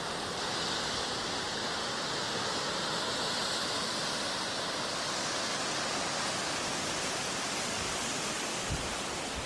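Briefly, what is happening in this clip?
Steady wash of ocean surf, an even rushing noise with no distinct breaks.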